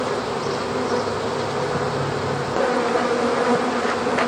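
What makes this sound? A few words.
honeybees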